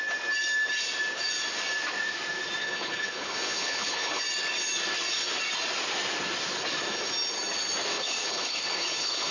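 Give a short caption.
Freight train tank cars rolling past, steel wheels clicking over the rail joints.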